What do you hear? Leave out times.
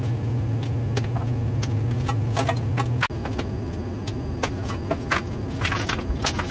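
Packaging being stripped off a boxed e-bike by hand: irregular sharp clicks and snaps of zip ties being cut and plastic and foam wrap being pulled away, over a steady low hum.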